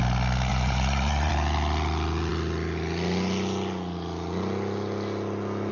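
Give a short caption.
Dodge pickup's 12-valve Cummins straight-six diesel through a straight-pipe exhaust, running steadily.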